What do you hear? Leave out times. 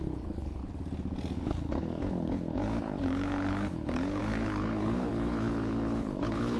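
Yamaha Raptor 700R quad's single-cylinder four-stroke engine running under riding load, heard from the rider's seat; its pitch rises and falls repeatedly with throttle and gear changes.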